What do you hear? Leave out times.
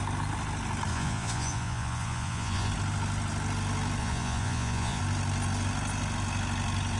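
Diesel engine of earthmoving machinery running steadily, with a few faint sharp clicks over the hum.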